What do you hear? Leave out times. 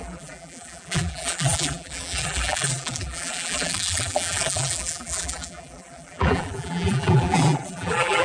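Cubed eggplant knocked and scraped off a wooden bamboo cutting board onto a parchment-lined baking tray, a run of wooden knocks and clattering pieces.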